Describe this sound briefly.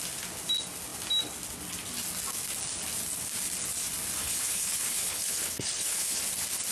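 Ginger slices and spring onion sizzling in hot oil in a stainless-steel wok as they are stirred. Three short high beeps cut through.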